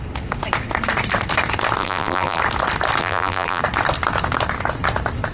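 Small crowd applauding, starting about half a second in, building quickly, and dying away near the end.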